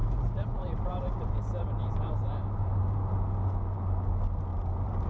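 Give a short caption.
C3 Corvette's V8 engine and road noise heard from inside the cabin while driving.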